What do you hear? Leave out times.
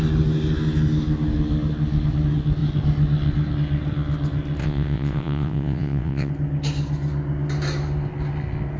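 A motor engine running steadily with an even hum whose pitch drifts slightly.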